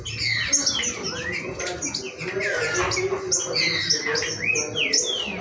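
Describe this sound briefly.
Caged green-winged saltators (trinca-ferro) calling and singing, worked up in a warm-up: many quick, overlapping chirps and whistled sweeping phrases.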